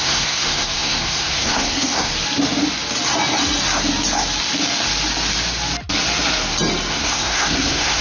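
Onions and onion paste frying in oil in a metal kadai: a steady sizzle, with a flat metal spatula stirring and scraping against the pan in repeated strokes. The sound cuts out for an instant about two-thirds of the way in.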